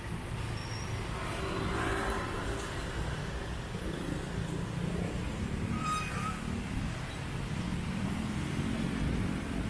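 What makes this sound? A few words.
traffic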